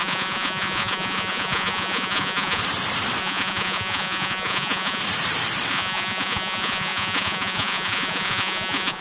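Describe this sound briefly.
Heavy hail and rain falling in a dense, steady roar, pelting the street and parked cars.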